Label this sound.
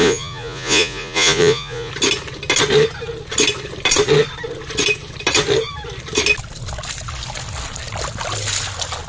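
hand pump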